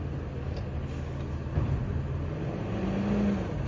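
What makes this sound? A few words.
garbage truck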